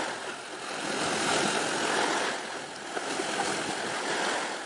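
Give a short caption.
Small waves washing on the shore.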